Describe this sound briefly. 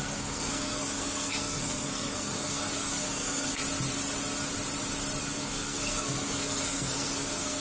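Steady hiss of a gas stove burner on a high flame under an iron tawa, with a faint low hum and a few faint clicks.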